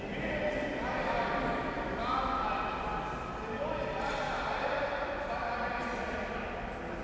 cologne, zülpicher platz, inside the herz jesu church
inside a church, a choir gathering for rehearsal
soundmap nrw - social ambiences and topographic field recordings